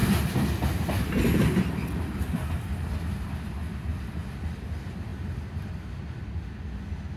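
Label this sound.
freight train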